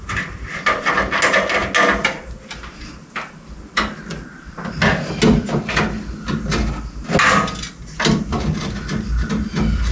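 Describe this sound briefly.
Irregular knocks, clicks and rattles of parts and tools being handled during work on a car's front end, in clusters.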